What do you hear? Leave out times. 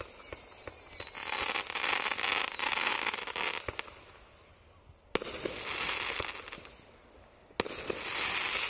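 Aerial fireworks bursting one after another.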